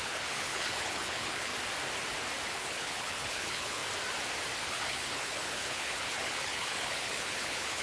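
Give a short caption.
Steady rushing noise of sea surf washing onto the shore.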